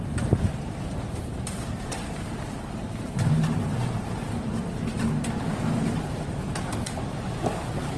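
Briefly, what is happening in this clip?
Aimix concrete mixer pump running steadily during a pour, pushing concrete out through its delivery hose. Frequent sharp knocks and scrapes of shovels and rakes working the wet concrete sound over it.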